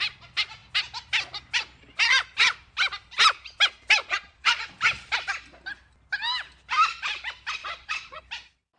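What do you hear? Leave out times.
Dhole calling.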